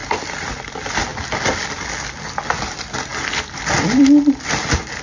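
Plastic mailer bag crinkling and rustling with many small crackles as it is pulled open and handled. A short vocal sound from the person comes about three and a half seconds in.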